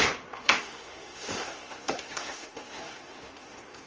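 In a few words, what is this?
food dehydrator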